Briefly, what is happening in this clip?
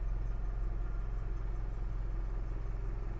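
Mitsubishi Fuso Canter's 3.0-litre turbo diesel engine idling steadily, heard from inside the cab.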